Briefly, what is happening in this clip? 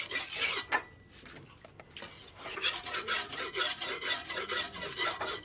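A steel cleaver blade being sharpened on a wet whetstone.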